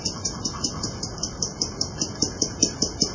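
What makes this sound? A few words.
spice jar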